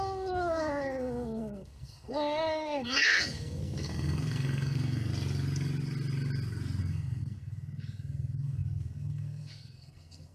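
Domestic cats mating: a long yowl falling in pitch, then a wavering yowl that breaks into a sharp shriek about two and a half seconds in. This is the female's cry at the end of copulation as the tom dismounts. A low rumble follows for several seconds.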